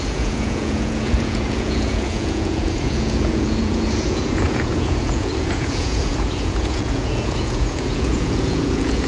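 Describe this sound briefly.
Steady heavy rain falling through the tree canopy, a constant hiss with many small drops ticking on leaves.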